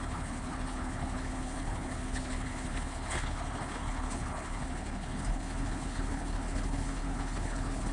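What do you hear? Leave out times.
Mini excavator's diesel engine idling steadily.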